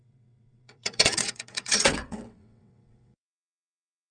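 A burst of mechanical clicking and clattering for about a second and a half, over a steady low hum. It stops abruptly about three seconds in.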